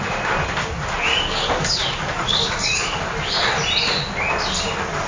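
A bird calling in the background, a run of short chirps curving up and down in pitch, starting about a second in and lasting about three seconds. Faint, over a steady low hiss.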